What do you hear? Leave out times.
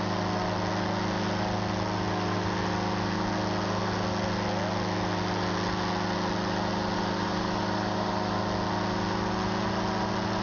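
Powered parachute's engine and propeller running steadily in flight, a loud even drone.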